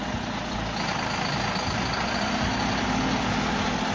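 Large articulated truck's diesel engine running as the truck crawls forward, growing louder about a second in, with a thin high whine over it for a couple of seconds.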